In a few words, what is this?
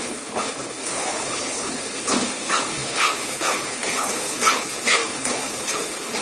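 stirring spatula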